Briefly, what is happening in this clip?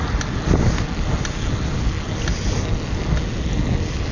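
Wind rushing over the microphone and tyre noise from a mountain bike coasting fast downhill on asphalt.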